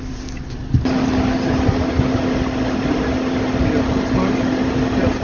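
A single click, then a car idling with a steady low hum.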